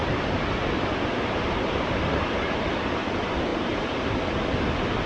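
Steady, even rush of falling water from Shōmyō Falls, a 350 m, four-tier waterfall pouring into its plunge pool.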